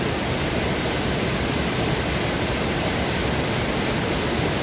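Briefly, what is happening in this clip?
Small waterfall pouring over a stone weir and rocks into a pool, a steady unbroken rush of falling water.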